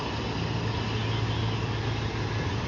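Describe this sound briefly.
Passenger coaches of a diesel-hauled train rolling past close by as it pulls away from a halt: a steady rumble and clatter of wheels on the rails.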